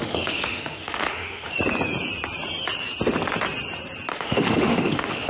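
Fireworks going off: many irregular sharp bangs and crackles over low thumps, with a high whistling tone that keeps dipping in pitch.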